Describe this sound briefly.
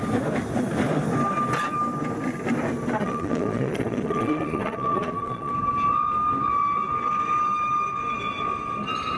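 Narrow-gauge steam saddle-tank locomotive working a train of coaches.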